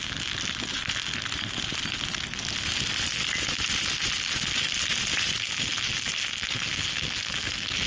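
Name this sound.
steak sizzling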